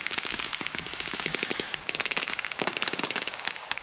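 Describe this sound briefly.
Rifles firing blank rounds in a re-enacted firefight, many sharp cracks overlapping.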